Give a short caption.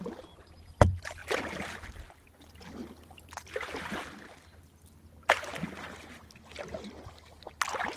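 Kayak paddling on calm water.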